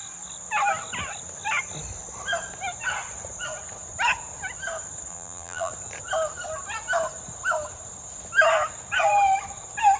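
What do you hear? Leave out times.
A pack of beagles giving tongue on a rabbit's trail.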